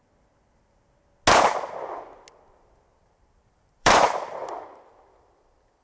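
Two shots from a Glock 19 Gen 5 9mm pistol, about two and a half seconds apart: slow aimed fire. Each is a sharp crack followed by an echo that dies away over about a second.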